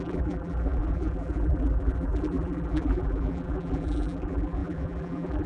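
Steady low rumble of a boat's engine running, mixed with wind and lapping water, with a brief hiss about four seconds in.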